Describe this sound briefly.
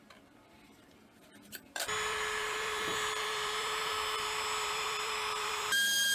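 A few light clicks of a pen marking PVC pipe.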